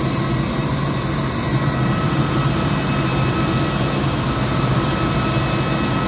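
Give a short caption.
Parked jet airliner's auxiliary power unit running.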